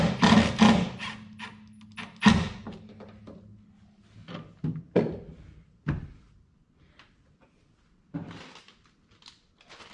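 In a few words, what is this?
impact driver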